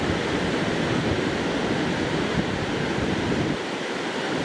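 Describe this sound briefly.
Burney Falls, a tall waterfall of many streams falling into a pool, rushing steadily.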